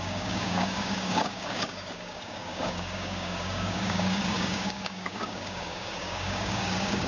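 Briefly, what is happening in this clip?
Ram 2500 pickup truck's engine running at low speed, swelling and easing as the truck crawls over rocks on airless honeycomb tires. Several sharp knocks and crunches of rock under the tires.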